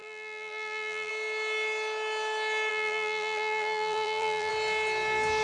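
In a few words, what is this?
siren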